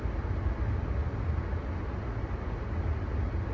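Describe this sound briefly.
Car driving on a rain-soaked road, heard from inside the cabin: a steady low rumble with the hiss of tyres on wet tarmac.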